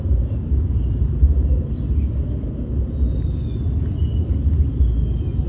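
Outdoor ambience: a low, uneven rumble with a few faint, short high chirps of birds scattered through the second half, over a thin steady high tone.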